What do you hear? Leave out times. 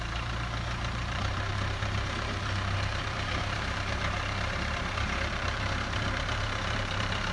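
JCB 3CX backhoe loader's diesel engine running as the machine works, pushing and spreading soil with its front bucket; the engine note rises and falls with the load.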